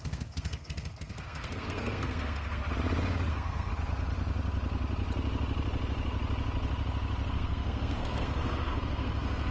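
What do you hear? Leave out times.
Motorcycle engine running with a rapid, even firing pulse.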